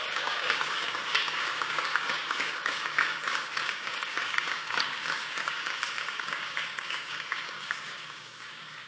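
Audience applauding: dense clapping that gradually dies away toward the end.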